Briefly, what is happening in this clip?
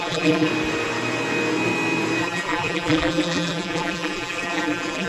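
ProTeam upright vacuum cleaner running steadily as it is pushed back and forth over carpet.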